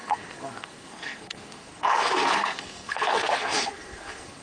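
Bare feet and legs wading through shallow lake water, two splashy steps about two and three seconds in.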